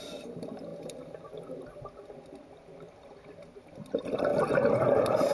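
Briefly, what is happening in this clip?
Scuba diver's breathing through an open-circuit regulator, heard underwater.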